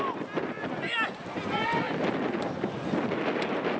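Shouts from players and spectators at a football match, several short calls in the first two seconds, over a steady rush of wind on the microphone.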